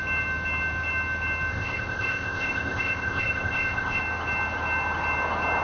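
Level crossing warning bells ringing continuously while the boom gates are down, signalling an approaching train. The noise of the train grows from about five seconds in.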